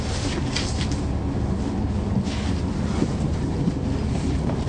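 Cummins ISL9 inline-six diesel of a NABI 40-SFW transit bus running, heard from inside the passenger cabin as a steady low rumble with road and cabin noise. A few short bursts of hiss come through over it.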